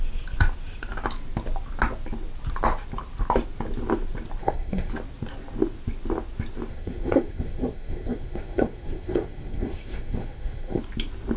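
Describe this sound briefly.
Close-up chewing of a moist, dark piece of edible clay: repeated soft bites and chews, each a short crunch.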